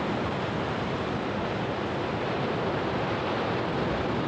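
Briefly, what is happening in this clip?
Rough winter Sea of Japan surf breaking over a rocky shore.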